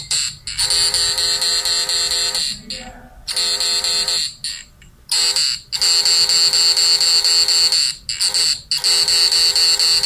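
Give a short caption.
Electrical buzz from a homemade push-pull inverter running on pulse-chopped drive: a steady high-pitched tone with many overtones. It drops out briefly several times as the chopping board is adjusted.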